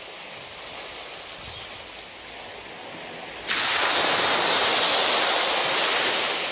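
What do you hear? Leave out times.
Small sea waves breaking and washing up a sandy beach: three rushes of surf that each swell and fade away.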